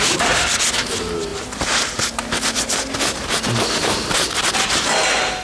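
Irregular rubbing, scraping and clicking of metal parts being handled, with many quick clicks close together.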